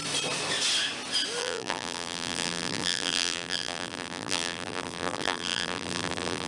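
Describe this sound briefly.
Cedar shake mill machinery running.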